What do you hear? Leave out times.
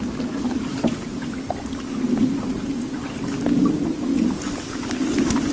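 Water lapping against a kayak's hull as it is paddled, with scattered small drips and ticks.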